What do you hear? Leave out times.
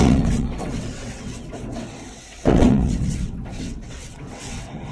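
Dry paintbrush and hand brushing over a plaster surface, giving soft rubbing strokes as loose grit is swept off.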